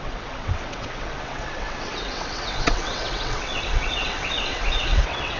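Steady rush of creek water over shallow riffles, with low gusts of wind rumbling on the microphone. A single sharp click comes about halfway through, and in the second half there are short high chirps repeating several times a second.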